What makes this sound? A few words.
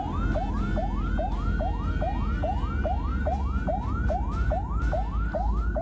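ambulance siren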